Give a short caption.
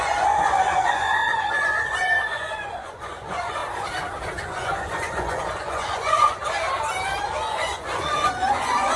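A large flock of hens and roosters clucking and calling over one another without a break, with a rooster crowing among them.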